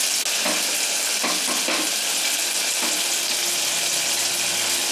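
Marinated sankara fish pieces shallow-frying in oil with a steady sizzle, done on one side and being turned over with a spatula. The spatula clicks against the pan a few times in the first two seconds.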